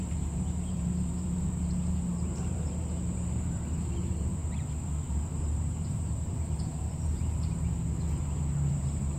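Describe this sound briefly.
Insects singing a steady, unbroken high-pitched trill, over a low steady hum.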